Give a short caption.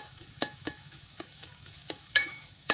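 A metal ladle stirring in a metal wok on a clay stove, with irregular knocks and clinks against the pan, some ringing briefly, and perhaps a faint sizzle beneath.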